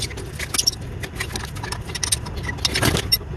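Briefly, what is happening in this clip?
Scattered metal clinks and clicks as cast turbocharger housings and the cast center exhaust manifold of a Mazda RX-7 sequential twin-turbo setup are handled and bolted together.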